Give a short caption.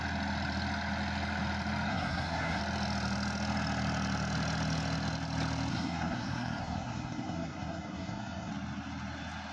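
Sonalika DI-50 RX tractor's diesel engine running steadily under load while pulling a rotary tiller through the soil.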